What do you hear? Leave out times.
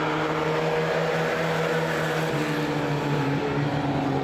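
Engines of several mini-truck race pickups running together at steady throttle as the pack laps the oval.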